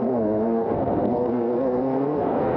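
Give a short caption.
Off-road dirt bike engine ticking over steadily.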